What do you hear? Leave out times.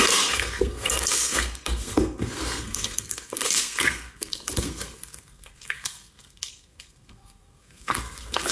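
Thick, glossy slime being squeezed, poked and folded by hand, giving many quick sticky clicks and pops. The handling comes in three bouts.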